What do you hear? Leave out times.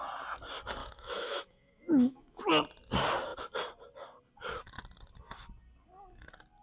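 A man breathing hard.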